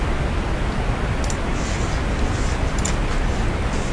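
A few faint computer mouse clicks over a low steady hum, starting about one and a half seconds in and coming irregularly until near the end.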